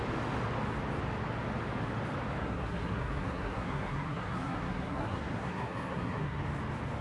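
Steady city street noise: a constant wash of traffic with a low steady hum underneath.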